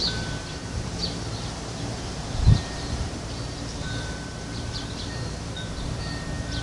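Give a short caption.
Background ambience: short, high bird chirps scattered through, over a steady low hum.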